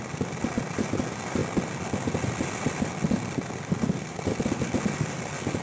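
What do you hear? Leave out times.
Kerala temple-festival fireworks (vedikettu) firing in a dense, unbroken barrage: rapid, overlapping bangs and crackles with no pause.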